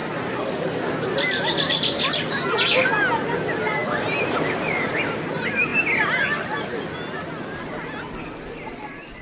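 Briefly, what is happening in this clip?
Crickets trilling in a continuous, fast-pulsing high chirr.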